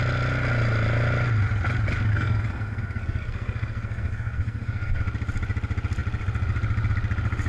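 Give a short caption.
ATV engine running as the quad works through deep mud ruts, with a steady high note over the low engine sound.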